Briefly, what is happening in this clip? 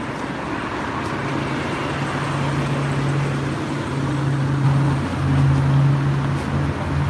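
A motor vehicle's engine hum with traffic noise, growing slowly louder.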